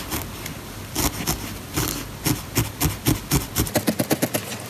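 Felting needle stabbing repeatedly through wool into a foam pad as a leg is felted onto the body: faint, quick pokes, sparse at first, then about four a second in the second half.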